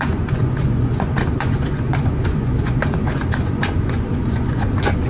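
A tarot deck being shuffled by hand: a run of light, irregular card clicks and flicks, over a faint steady low hum.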